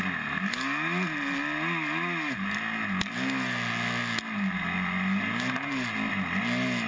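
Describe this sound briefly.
Trail motorcycle engine running with repeated throttle blips, its pitch rising and falling over and over.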